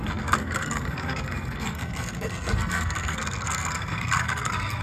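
Longboard wheels rolling over asphalt, a steady rough rumble with some scraping noise on top.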